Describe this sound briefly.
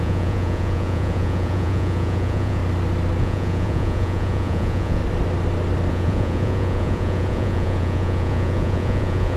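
An engine running steadily at an even speed, a constant low drone, while steel cable winds back onto a winch drum under tension.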